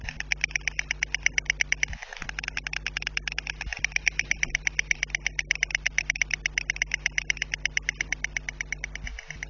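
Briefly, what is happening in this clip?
White storks bill-clattering.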